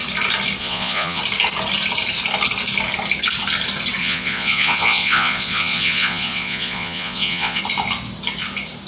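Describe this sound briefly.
Coconut milk trickling and dripping into a stainless steel bowl as the grated coconut is wrung out in a cloth, in uneven spurts.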